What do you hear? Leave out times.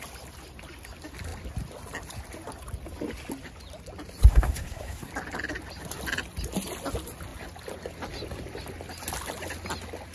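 A flock of ducks, northern pintails and common pochards, making scattered short calls.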